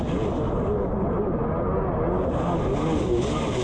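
Jet ski engine running at speed, its pitch rising and falling again and again as the craft skips over choppy water, with a rush of wind and spray.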